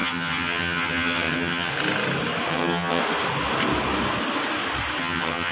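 Steady machine running noise, engine-like, with a faint click about half a second in and another about three and a half seconds in.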